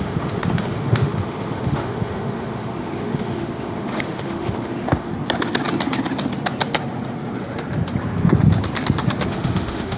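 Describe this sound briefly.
Turkish tumbler pigeons' wings flapping.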